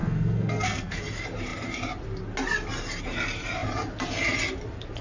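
Metal ladle stirring a thin, watery curry gravy in a metal wok, four wet scraping sweeps of about a second each, with a light sizzle; hot water has just been added to the fried masala and has not yet come to the boil. A low hum fades out in the first second.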